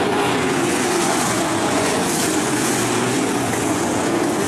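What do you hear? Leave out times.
Several pro stock dirt-track race cars' V8 engines running together around the oval, a steady overlapping drone of engines.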